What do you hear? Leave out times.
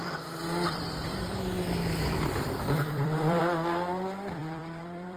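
Skoda Fabia rally car's turbocharged four-cylinder engine accelerating hard.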